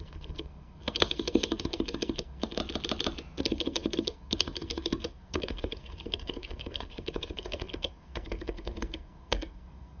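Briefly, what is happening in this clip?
Stabilized keys of a Topre-style keyboard with Deskey sliders, rubber domes and lubed Leopold 980C stabilizer wires, each pressed rapidly over and over.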